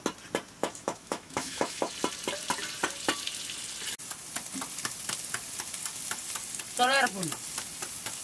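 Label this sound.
frying pan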